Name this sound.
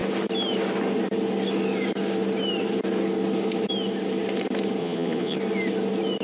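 bird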